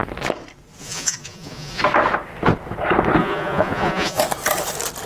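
Cardboard mailer box being handled and opened by hand: scattered taps and scrapes on the cardboard with a sharp knock a little under halfway, then the crinkly rustle of tissue paper inside from just past halfway.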